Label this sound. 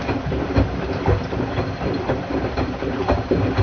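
washing machine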